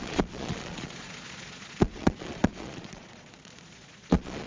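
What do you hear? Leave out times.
Consumer fireworks going off.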